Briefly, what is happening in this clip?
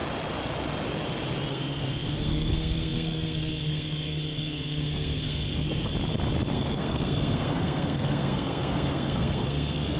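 Electric motors and propellers of an RC multirotor heard from its onboard camera in flight: a steady hum that shifts in pitch as the throttle changes. Wind rushing over the microphone swells and fades throughout.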